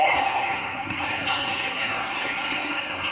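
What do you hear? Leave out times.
Basketball being dribbled on a hardwood gym floor during live play, with players calling out to each other, all echoing in a large gym.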